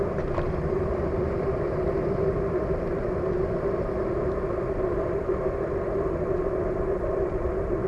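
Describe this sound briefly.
Steady rumble of wind and road noise on a camera mounted on a moving e-bike, with a constant low hum underneath.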